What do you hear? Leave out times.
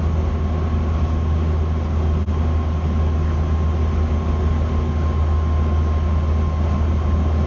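A Land Rover Series 3's 2.25-litre four-cylinder petrol engine pulling at a steady cruise with road noise: an even, loud low drone with a faint steady whine above it.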